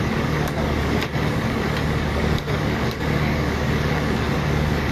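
Steady drone of sawmill machinery running, with a few sharp hammer taps on wood as a guide board is nailed onto a log on the saw carriage.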